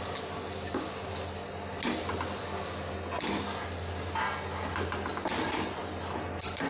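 Spatula scraping and knocking against a nonstick kadhai as a thick mango barfi mixture is stirred, several separate knocks over a low steady hum. The mixture has thickened into a ball that comes away from the pan.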